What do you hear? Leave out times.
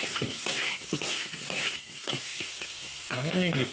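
A ladle clinks a few times against an iron wok as soup is scooped and poured.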